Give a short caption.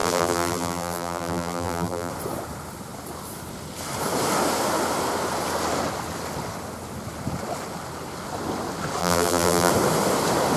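Waves washing on the shore mixed with wind buffeting the microphone.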